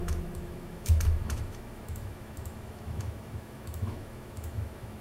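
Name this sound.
vocal, mouse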